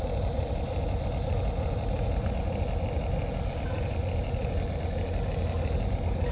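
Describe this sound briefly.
Steady engine-like running sound with a deep rumble.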